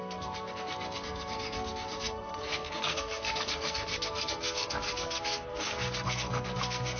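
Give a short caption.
Sandpaper rubbed by hand over an old iron knuckle-duster: a dry, scratchy rasp in runs of strokes broken by short pauses.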